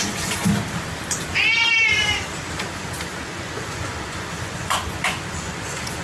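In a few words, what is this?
animal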